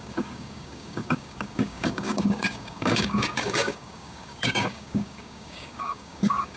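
Light scattered clicks and knocks of a nonstick frying pan, a plate and a silicone spatula being handled while a pan-baked cake is flipped, with a cluster of sharper knocks around the middle.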